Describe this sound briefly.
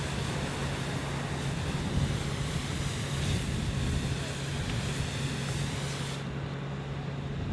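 DAF fire engine's diesel running steadily at a constant pitch, driving its high-pressure pump, with the hiss of a hose jet spraying water.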